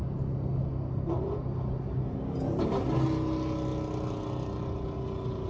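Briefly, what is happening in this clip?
The supercharged HEMI V8 of a 900-horsepower Dodge Hellcat with a Corsa exhaust, heard from inside the cabin at highway speed: a steady low drone over road noise.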